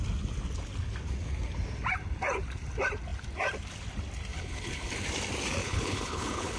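A dog barking four times in quick succession, roughly half a second apart, over a steady low rumble of wind on the microphone and water splashing as dogs run through the shallows.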